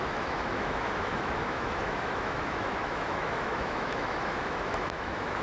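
Steady outdoor rushing noise, even and unbroken, with a single sharp click about four and a half seconds in.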